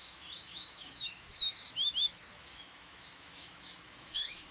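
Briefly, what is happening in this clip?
A chorus of double-collared seedeaters (coleiros) singing together, a dense overlap of quick high chirps and trills, over the steady rush of a waterfall.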